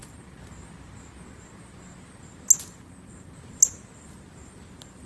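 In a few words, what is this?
northern cardinal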